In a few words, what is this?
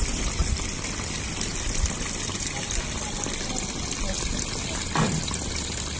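background noise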